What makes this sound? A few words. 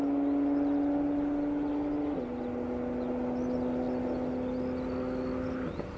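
sports car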